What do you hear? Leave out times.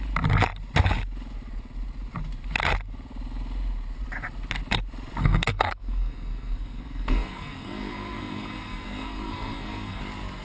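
Dirt bike engine running and revving up and down as it rides a rough bush track.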